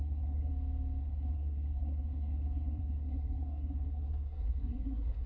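Hyundai Robex 220-9A LC excavator heard from inside its cab: the diesel engine running under load with a deep rumble and a steady whine from the working hydraulics. The whine holds for about four and a half seconds, breaks off with a faint click, and comes back briefly near the end.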